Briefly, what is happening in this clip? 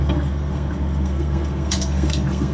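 Wild hog chops simmering in whiskey in a covered skillet, a soft bubbling with small crackles over a steady low hum.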